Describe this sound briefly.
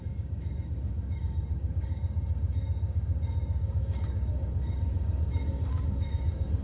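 Amtrak GE Genesis diesel locomotive approaching slowly at the head of a passenger train, its engine growing steadily louder as it nears. Its bell rings steadily throughout, over a steady whine.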